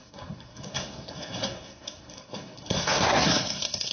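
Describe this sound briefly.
A Pomeranian's claws scrabbling and clicking on a wire exercise pen as he climbs.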